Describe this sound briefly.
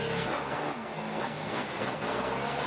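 Yamaha YFZ450R sport quad's single-cylinder four-stroke engine being revved and ridden, its pitch rising and falling repeatedly as the throttle opens and closes.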